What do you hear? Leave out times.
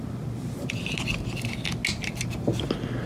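Small plastic action-figure parts clicking and rattling as they are handled and fitted.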